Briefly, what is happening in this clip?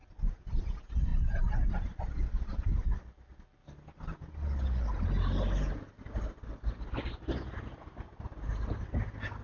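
Wind buffeting a clip-on lavalier microphone with a furry windshield: an uneven, gusty low rumble with rustles, dropping out briefly a few times.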